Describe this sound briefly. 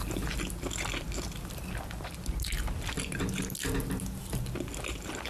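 Close-miked chewing of a mouthful of rice with shrimp and scallops, with many sharp wet mouth clicks and crunches scattered throughout.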